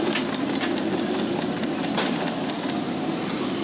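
A steady mechanical hum like a running engine or passing traffic. Over it come scattered light clicks and knocks as plastic dashboard parts of a wrecked truck cab are handled.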